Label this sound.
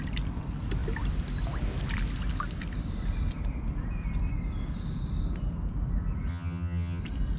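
pouring water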